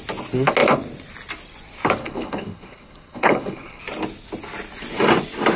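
Steel links of a combine harvester's new feeder chain clinking and clanking against each other and the sprocket as the chain is fitted by hand with pliers: about five separate sharp metallic clanks.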